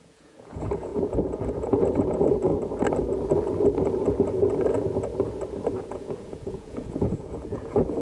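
A mountain bike rolls off over a rough dirt and gravel track, starting about half a second in. The tyres rumble and the frame and parts rattle and clatter with many small knocks, over a faint, fast, regular ticking.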